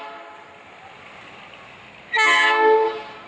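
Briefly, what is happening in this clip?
Diesel freight locomotive's multi-tone air horn sounding for a level crossing.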